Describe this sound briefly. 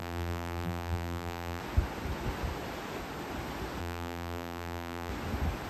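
River water rushing and splashing over stones in a shallow, fast riffle: a steady, even rush, with occasional short low bumps on the microphone.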